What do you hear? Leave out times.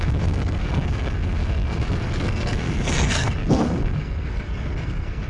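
Wind buffeting the microphone of a camera on a moving scooter, a heavy low rumble with the scooter's running and road noise underneath.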